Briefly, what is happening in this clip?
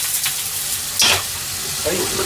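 Hot, scorched wok hissing and sizzling as water is poured onto it.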